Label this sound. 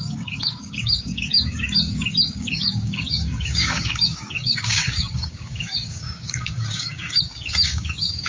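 bird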